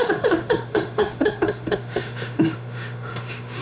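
People laughing: quick runs of short ha-ha pulses that tail off into quieter breathy chuckling after about two and a half seconds.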